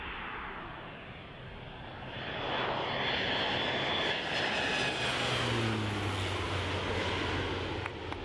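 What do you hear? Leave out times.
Crop-duster airplane making a low pass overhead.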